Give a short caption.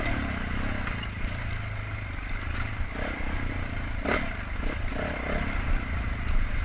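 Dirt bike engine running and pulling on a rocky trail, heard through a helmet-mounted camera, with clatter and knocks from the bike over rocks and brush.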